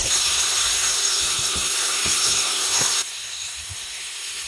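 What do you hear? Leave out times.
Cordless drill spinning a wooden dowel, a steady whine with hiss, while the dowel tip brushes cobwebs off a corrugated metal shed wall with a few light knocks.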